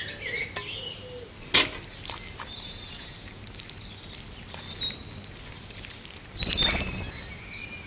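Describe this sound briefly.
Female mallard dabbling at a shallow water dish, her bill making short soft clicks as she drinks, while small songbirds chirp and trill.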